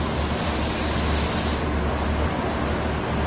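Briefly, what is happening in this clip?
Gravity-feed automotive spray gun hissing as it sprays clear coat onto a car fender.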